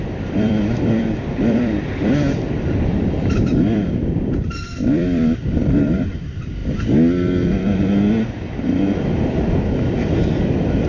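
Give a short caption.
KTM dirt bike engine on the move, revving up and falling back over and over as the throttle is worked.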